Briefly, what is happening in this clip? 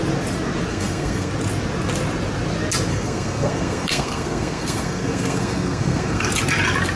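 Close-miked chewing of a mouthful of rice and grilled chicken.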